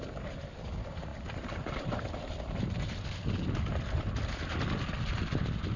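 Mountain bike riding downhill on a muddy forest trail: tyres rolling over dirt and leaves, with many small knocks and rattles from the bike over bumps, and wind rushing on the microphone.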